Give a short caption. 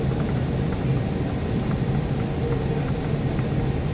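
Steady low rumble of an Embraer E175 regional jet, heard from inside the cabin while the aircraft is on the ground after landing.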